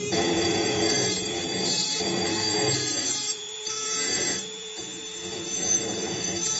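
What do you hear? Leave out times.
A small high-speed rotary tool with a pink grinding-stone bit, grinding into porous coral rock.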